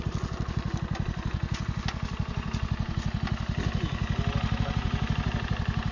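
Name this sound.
engine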